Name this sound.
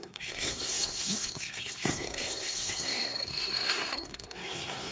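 fishing reel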